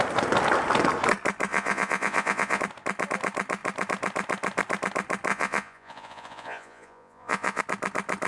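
Airsoft rifle firing full-auto at about ten shots a second: a long burst starting about a second in and running some four seconds with one tiny break, then a second burst near the end, with faint clicks between them. Before the first burst, dry leaves rustle underfoot.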